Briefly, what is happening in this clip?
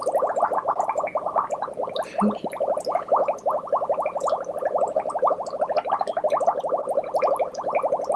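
Breath blown through a drinking straw into a bowl of water, bubbling in a rapid, continuous stream.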